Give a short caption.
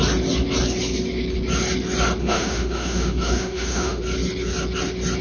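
Colored pencil scratching on paper in many quick, short shading strokes, faint.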